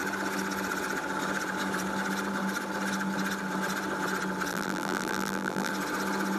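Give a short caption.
Wood lathe running at low speed while a McNaughton Center Saver coring blade cuts a curved kerf deep into a spinning wet bowl blank.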